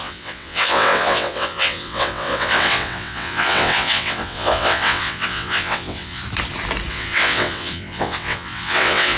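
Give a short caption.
Heat transfer vinyl sheet being handled and weeded: its plastic film is unrolled and the excess vinyl peeled off the clear carrier sheet, with irregular crinkling and crackling and sharp snaps.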